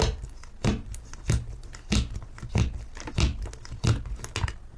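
Fingers pressing into thick white slime in a clear tub, giving a sharp sticky pop about every two-thirds of a second, seven or eight in a row. About four and a half seconds in, the pops stop and fainter crackles follow as the slime is pulled and stretched.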